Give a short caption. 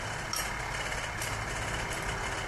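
Light clinks of a spoon against a ceramic bowl, a few at a time.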